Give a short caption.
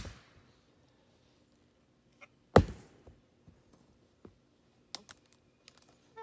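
Axe chopping into a log on a stump chopping block.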